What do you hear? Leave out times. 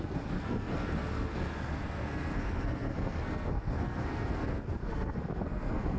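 Steady road and wind noise from a vehicle driving along a road, with low engine and tyre sound beneath.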